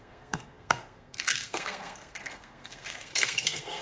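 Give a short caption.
Eggs being beaten in a stainless-steel bowl.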